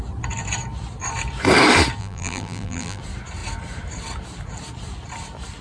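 Steel wheel stud being screwed by hand into the threaded hole of a wheel hub, its thread-locker-coated threads rasping against the hub's threads in a fast run of short strokes. There is one louder scrape about two seconds in.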